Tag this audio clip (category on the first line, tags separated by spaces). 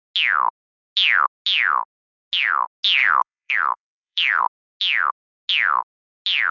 Sound effects > Animals
Baby-Crocodile Crocodile soundeffect